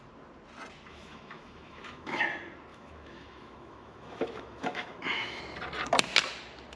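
Scattered clunks and knocks of metal engine parts being handled during an engine strip-down, with a cluster of sharper, louder knocks near the end.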